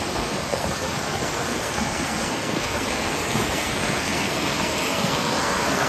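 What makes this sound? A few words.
stream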